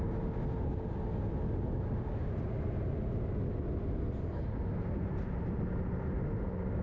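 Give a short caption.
MAN LE280B 4x4 truck under way, its diesel engine running with a steady drone.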